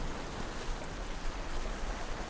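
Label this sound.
sea surf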